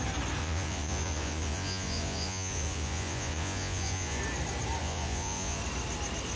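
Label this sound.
insects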